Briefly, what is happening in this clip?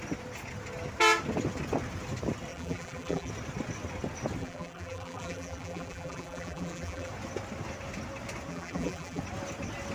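Steady travel noise heard from inside a moving road vehicle.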